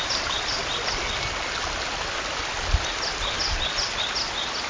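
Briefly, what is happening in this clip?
Mountain stream rushing over rocks, a steady, even flow of water.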